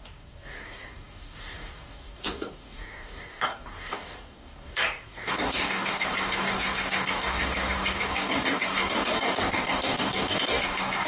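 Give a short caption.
A few small handling clicks.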